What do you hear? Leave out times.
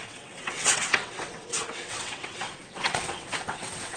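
Paper pages of a paperback textbook being turned and handled: soft, irregular rustles and light flaps.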